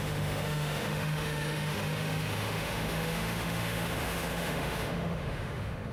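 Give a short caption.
Antique farm tractor engines running hard under load while pulling a weight-transfer sled, in several short stretches that break off suddenly where clips are cut together.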